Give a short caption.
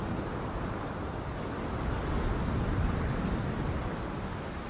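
Waves breaking against a concrete pier.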